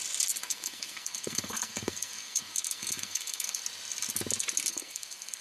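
Screwdriver backing out the small screws of a dimmer switch's wall plate and mounting yoke: faint small clicks and scrapes of metal on metal, with a few short low squeaks.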